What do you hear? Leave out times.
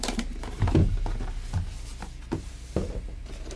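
A cardboard 2022 Topps Sterling Baseball hobby box being opened and handled: the lid is slid off and the two inner boxed packs are lifted out. There are soft scattered scrapes and taps.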